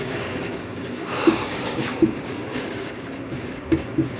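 Marker pen writing on a whiteboard: faint scratchy strokes with a few short clicks as the tip touches the board, the clearest about a second in and again around three and a half seconds in.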